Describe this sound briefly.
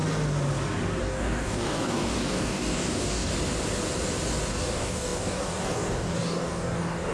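Sewer jetter truck's engine and high-pressure pump running.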